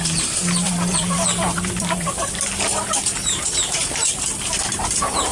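A flock of caged laying hens clucking and calling in short scattered notes, over a steady low hum that fades out about two seconds in, with a few light clicks.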